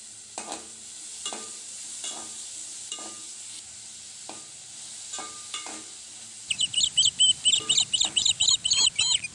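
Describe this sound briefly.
Chopped onions hitting hot oil in a pot.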